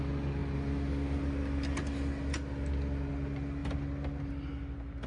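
Steady low hum of a diesel running on the motorhome, with a few light clicks and knocks as someone steps up into the coach.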